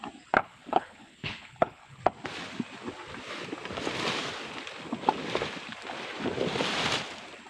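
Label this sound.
coconut shells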